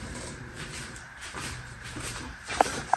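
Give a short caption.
A few short knocks or thumps over faint steady background noise.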